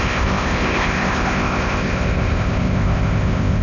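Ashok Leyland lorry's diesel engine running steadily as the loaded truck drives slowly past at close range, a low rumble with road noise.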